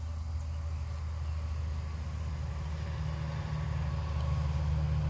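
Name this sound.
machine hum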